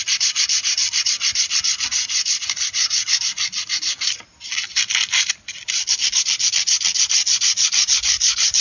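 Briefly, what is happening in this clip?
Brass being sanded by hand, a fast rasping scrape of abrasive on metal. It comes in three spells.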